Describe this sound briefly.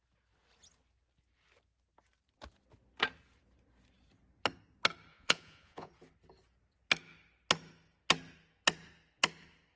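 A hand tool striking the Douglas fir log again and again.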